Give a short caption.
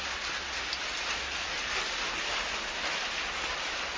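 Heavy rain falling steadily: a dense, even hiss of drops, with a low rumble underneath.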